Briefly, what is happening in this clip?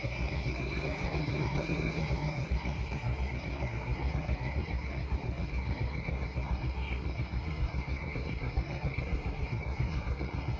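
A small engine pulling a miniature railroad train runs steadily with a fast, even beat as the train rolls along.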